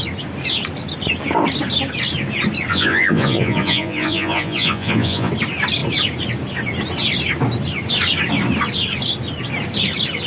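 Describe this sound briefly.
A brood of day-old chicks peeping without a break, many short falling peeps overlapping, while the broody mother hen clucks low a few times.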